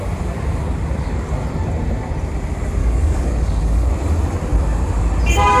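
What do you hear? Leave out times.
Street traffic rumbling steadily.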